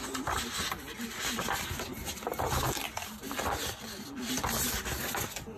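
Sheets of gold-foiled designer series paper being handled and slid over one another: quiet, irregular rustles and light taps.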